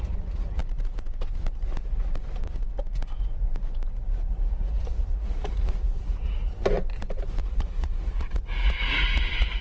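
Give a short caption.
Car rolling slowly over a broken, potholed, stony road, heard from inside the cabin.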